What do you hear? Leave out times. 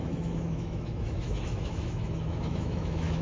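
Cummins ISX15 inline-six diesel in a Peterbilt 389 truck, running under way, heard inside the cab as a loud, steady low drone whose pitch steps up and down several times.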